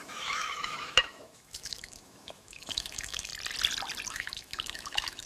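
Thin tomato sauce poured from a plastic bowl over meat patties in a ceramic baking dish, scraped out with a metal spoon: faint liquid splashing and dripping, with a single sharp spoon clink about a second in.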